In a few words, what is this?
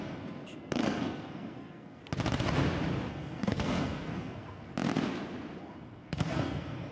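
fireworks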